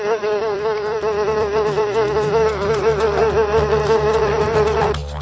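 Buzzing of a blowfly, a loud wavering buzz that stops abruptly about five seconds in. Scattered clicks and a low steady hum follow near the end.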